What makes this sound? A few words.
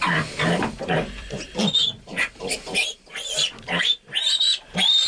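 piglet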